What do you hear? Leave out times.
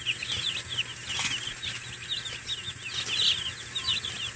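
A brood of newly arrived broiler chicks peeping continuously.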